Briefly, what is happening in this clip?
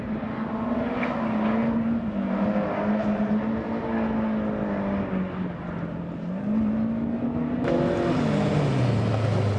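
Several race cars' engines running hard on track, revving up and dropping back again and again as they accelerate and lift, with overlapping engine notes from more than one car.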